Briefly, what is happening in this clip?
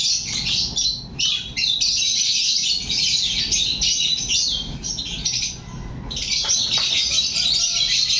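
Violet Fischer's lovebird chattering: rapid high-pitched chirps and squeaks in long bouts, broken by brief pauses.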